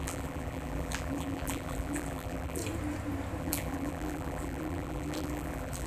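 Close-up eating sounds: a person biting and chewing food with wet, irregular smacking clicks, over a faint low hum.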